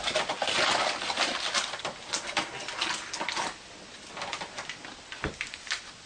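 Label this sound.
packaging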